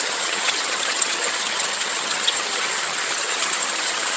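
Steady rain falling, with scattered single drop ticks. Through it runs an unbroken high-pitched buzz.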